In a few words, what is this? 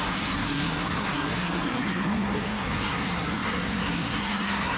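airplane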